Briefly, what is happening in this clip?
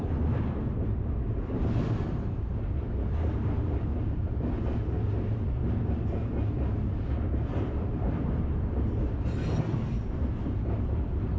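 Freight train rolling, heard from aboard one of its cars: a loud, steady rumble of wheels on rail.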